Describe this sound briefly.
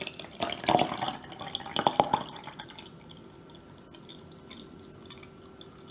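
Milk tea poured in a thin stream into a small glass bottle over tapioca pearls: a splashing, gurgling pour whose pitch rises as the bottle fills.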